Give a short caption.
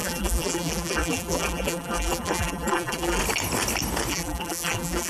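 Biting and chewing a pickled gherkin.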